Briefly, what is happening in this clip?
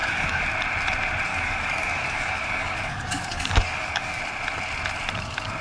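Steady rushing rumble of a dryland dog rig rolling fast over a dirt and leaf-litter forest trail, pulled by a team of four Siberian huskies.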